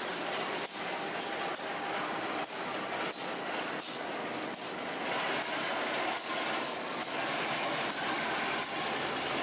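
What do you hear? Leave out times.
Container freight train passing close by: a CC201 diesel-electric locomotive runs past.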